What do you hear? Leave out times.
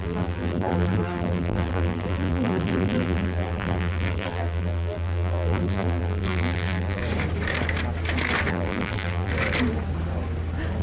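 Indistinct voices with a few sharp clicks, over the steady low hum of an old film soundtrack.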